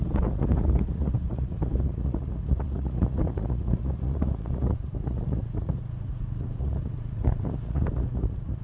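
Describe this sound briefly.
Ride in a motorbike-drawn tuk-tuk carriage: the small motorcycle engine runs steadily, and the carriage rattles and knocks over the road surface.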